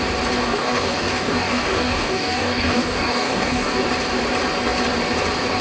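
Metal lathe running steadily with a carriage bolt spinning in its chuck: a constant mechanical whir with a few steady hums over it, even throughout.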